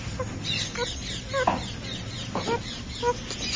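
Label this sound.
puppy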